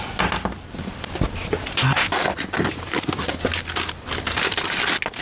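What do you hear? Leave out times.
Irregular metallic clinks, taps and knocks of steel suspension parts and hand tools being handled at a car's front steering knuckle, as a new tie rod end or ball joint is worked into place.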